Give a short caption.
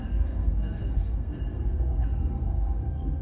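NJ Transit locomotive-hauled passenger train passing, with a steady low rumble and the clatter of wheels on the rails.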